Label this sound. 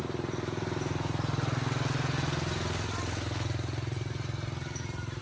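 vehicle engine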